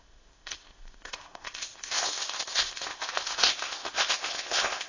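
Foil trading-card pack wrapper being torn open and crinkled by hand: a few light clicks at first, then dense crackling from about two seconds in.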